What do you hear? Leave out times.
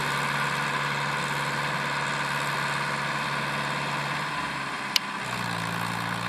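Sonalika DI 47 RX tractor's diesel engine running steadily.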